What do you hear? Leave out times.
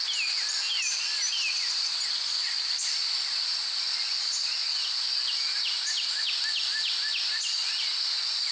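A steady high insect trill runs throughout, with birds chirping in quick runs of notes several times.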